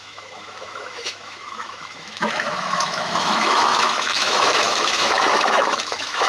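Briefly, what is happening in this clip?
Elephants drinking at a waterhole.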